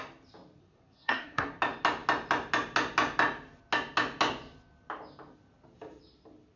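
Wooden mallet knocking on a dovetailed wooden board as the joint is driven together. A quick run of about a dozen sharp, ringing knocks, roughly four a second, starts just over half a second in, and a few lighter taps follow. The joint will not go together, because one board was flipped the wrong way when it was cut.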